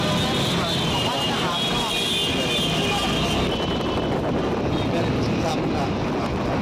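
Busy city road traffic heard from a moving vehicle: engines and road noise from buses, trucks, cars and motorcycles, with voices mixed in.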